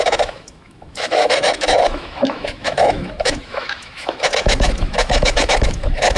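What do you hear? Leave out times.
Pencil scratching quickly across paper in fast drawing strokes.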